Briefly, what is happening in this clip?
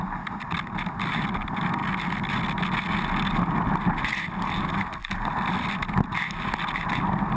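Skis running over snow at speed, with wind rushing past a GoPro mounted low by the skis: a loud, continuous rumbling rush, with an occasional sharp knock.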